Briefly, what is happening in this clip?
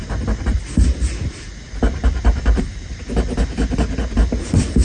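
Pencil on drawing paper: short, irregular scratching strokes of hatching or shading.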